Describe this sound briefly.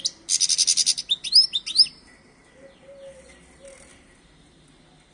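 European goldfinch singing: quick runs of twittering, sweeping notes in two bursts.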